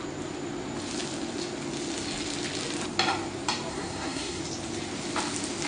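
Paratha dough frying in hot oil on a flat non-stick pan, sizzling from about a second in, with a few sharp clicks of metal tongs on the pan as it is pressed and turned.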